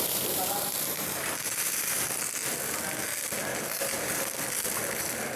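Oil-brushed chicken malai boti on skewers sizzling and crackling over a very hot tawa on a full-flame stove burner, a steady hiss with pops and brief louder bursts of spitting.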